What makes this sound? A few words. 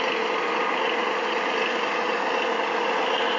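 model boat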